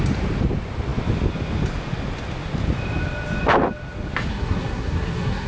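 Steady low rumble of wind on the microphone and road noise from a moving bicycle riding beside car and tram traffic, with a brief knock about three and a half seconds in.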